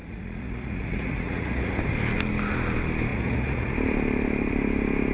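Kawasaki Z125's single-cylinder 125 cc four-stroke engine with an Arrow sport exhaust running under way on the road, its note rising to higher revs about four seconds in.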